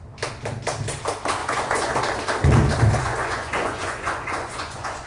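Audience applauding at the close of a talk. The clapping starts about half a second in and dies away near the end, with a low thump about halfway through.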